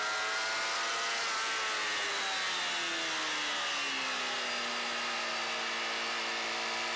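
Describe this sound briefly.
Onboard recording of a high-revving sport motorcycle engine under way, its pitch climbing and falling several times as the rider accelerates and backs off, with a steady hiss of wind rush under it.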